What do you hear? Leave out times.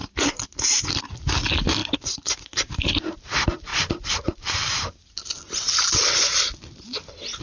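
A person biting into and chewing crunchy spicy chicken close to the microphone: irregular crunches with short pauses between mouthfuls.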